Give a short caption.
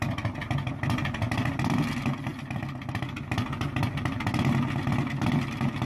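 1997 Harley-Davidson Heritage Softail Classic's Evolution V-twin running through long fishtail exhaust pipes.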